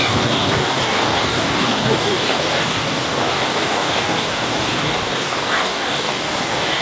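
Heavy cloudburst rain falling steadily, a dense, even hiss.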